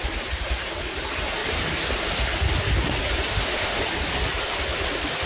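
Steady rush of a small stream flowing over rocks, with a low uneven rumble underneath and one faint tap about three seconds in.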